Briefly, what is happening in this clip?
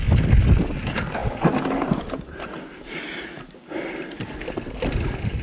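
Giant Trance mountain bike riding fast down a dirt forest trail: tyres on dirt and roots with many knocks and rattles of the bike over bumps, and wind on the microphone.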